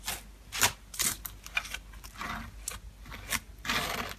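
Metal spoon scraping over a crisp ribbed wafer cake layer, spreading thick boiled condensed milk: a run of short, irregular scratchy strokes, with two longer scrapes in the second half.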